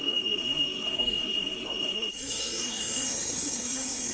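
An engine running steadily, with a constant high-pitched tone over it. About two seconds in the tone cuts off abruptly and a steady high hiss takes over while the engine hum goes on.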